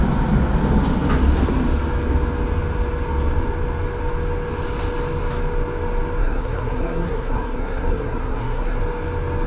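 Toshiba passenger elevator car travelling upward: a steady low rumble, joined about one and a half seconds in by a steady hum.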